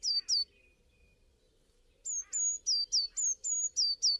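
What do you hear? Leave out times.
A small songbird singing.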